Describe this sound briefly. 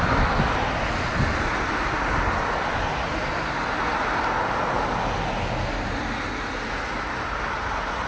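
A line of cars passing one after another on a wet road.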